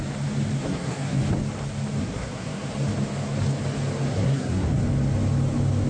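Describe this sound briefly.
Twin outboard motors running steadily at cruising speed, a constant engine drone under the hiss of wind and spray from the boat's wake.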